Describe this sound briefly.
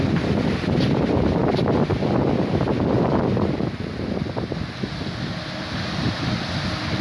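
Wind buffeting the microphone in uneven gusts, with people talking in the background.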